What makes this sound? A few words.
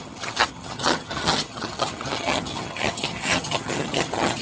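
footsteps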